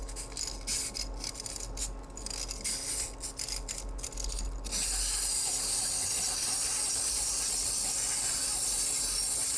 Sound effects > Objects / House appliances
A toy robot being wounded up and then it walks.